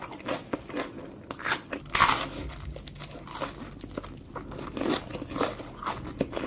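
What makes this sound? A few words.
eating onion rings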